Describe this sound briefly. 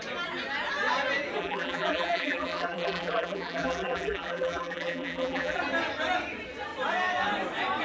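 Many people talking over one another: busy, overlapping chatter with no single voice standing out.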